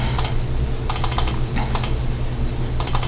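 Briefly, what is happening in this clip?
Computer keyboard keys typed in short bursts of a few clicks at a time, over a low steady hum.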